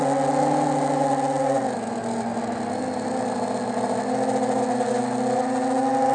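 Xing 2806.5 1300kv brushless motors and propellers of a 7-inch FPV quadcopter whining at steady throttle. The pitch drops and the sound eases off about one and a half seconds in, then rises again near the end.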